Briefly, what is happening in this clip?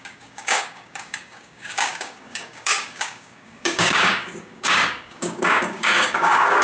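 Thin 4130 steel armour plates clinking, rattling and scraping against each other and the workbench as they are handled and fitted together. The clatter comes in irregular spells with short quiet gaps.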